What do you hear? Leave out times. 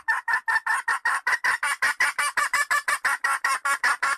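Red junglefowl hen cackling.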